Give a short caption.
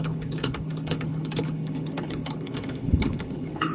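Rapid, irregular metallic clicking and clinking of hand tools on a rear brake caliper as its bolts are tightened with a ratchet and wrench.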